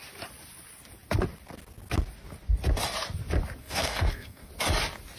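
Dull, irregular thuds of earth being packed and rammed into a hand brick mould with a heavy wooden pole, roughly one to two a second, starting about a second in.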